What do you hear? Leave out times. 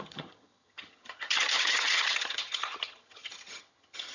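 Electric angle grinder spinning up with a rising whine.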